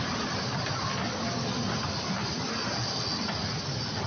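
Small electric kiddie ride train running along its track close by: a steady rumble with a few separate clicks.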